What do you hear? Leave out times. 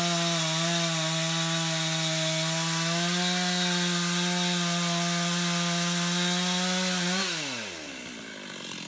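Gas chainsaw running at high speed while cutting into the trunk of a large walnut tree, its pitch dipping and recovering a few times as the bar loads in the wood.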